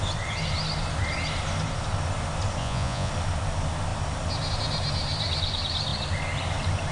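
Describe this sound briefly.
Small songbirds calling in pine woods: short chirps and downward-sliding notes.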